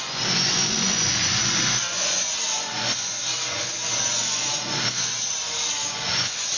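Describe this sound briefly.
Construction tool work: sawing and rubbing noise from hand and power tools, with a short high whine rising in pitch several times, the way a power tool spins up.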